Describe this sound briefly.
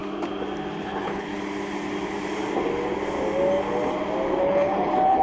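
Yurikamome rubber-tyred automated guideway train: a steady hum of several tones.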